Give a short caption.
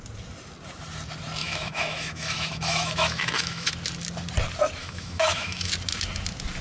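Kitchen knife scraping and slicing through raw fish fillets on a plastic cutting board, with a few sharp taps of the blade against the board.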